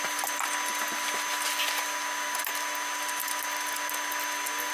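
Light clicks and taps of a circuit board and small parts being handled on a workbench mat, with one sharper click a little over two seconds in, over a faint steady hum.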